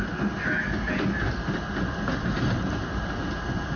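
R32 subway train running at speed along the track, heard from inside the front car: a steady rumble of wheels on rails with clicks over the rail joints and a few short high-pitched squeals in the first second or so.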